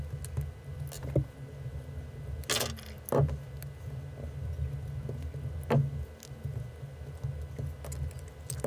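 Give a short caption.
Small screws, standoffs and the amplifier board's case clicking and clinking as they are handled and fitted together by hand on a silicone work mat. A few sharper knocks come.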